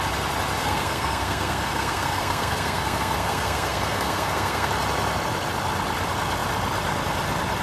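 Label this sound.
tractor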